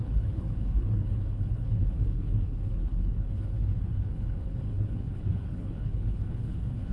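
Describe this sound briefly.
Steady low cabin rumble inside a Boeing 737-700 taxiing at low power: the CFM56-7B engines running and the wheels rolling over the taxiway.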